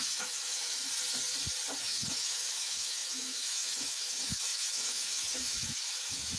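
Tomato purée and masala sizzling steadily in hot oil in a nonstick kadhai, with a spatula stirring and knocking against the pan now and then.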